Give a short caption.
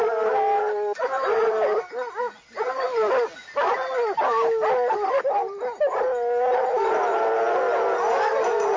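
A pack of Ariégeois hounds baying at a wild boar held at bay, many voices howling and barking together almost without pause.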